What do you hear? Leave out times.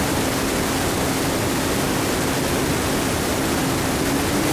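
Motor and propeller of a 64-inch Extreme Flight MXS RC aerobatic plane heard from a camera mounted on the airframe, under heavy rushing airflow noise. The propeller's hum rises and falls in pitch with the throttle.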